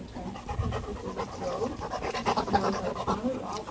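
A dog panting from play, in quick breaths that grow louder about halfway through.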